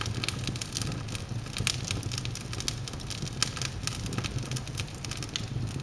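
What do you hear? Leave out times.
Wood logs burning in an open fireplace, crackling continuously with frequent sharper pops, over a low steady hum.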